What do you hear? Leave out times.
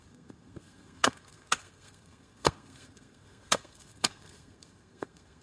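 Hatchet chopping into a thin green sapling pole resting on a stump.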